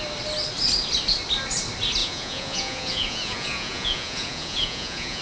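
Birds chirping, with many short high calls coming irregularly over a steady background hiss, and a few longer, lower whistled notes among them.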